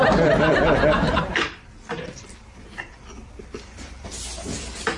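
A woman chuckling to herself with her mouth closed for about a second and a half, then a few faint light clicks and taps.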